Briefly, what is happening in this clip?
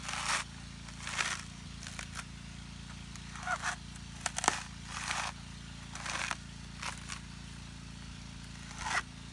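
Green coconut husk being levered and torn apart on a fixed iron blade.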